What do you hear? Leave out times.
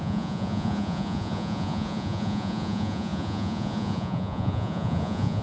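Turbocharged diesel engines of 466-cubic-inch hot farm pulling tractors running at high revs, with a tractor under heavy load pulling the sled.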